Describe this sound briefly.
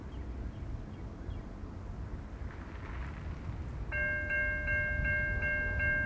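Diesel freight locomotives rumbling as they pull a heavy train upgrade.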